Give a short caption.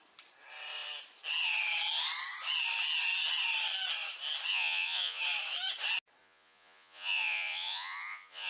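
Andean cock-of-the-rock calling repeatedly, several birds overlapping in bouts separated by short pauses.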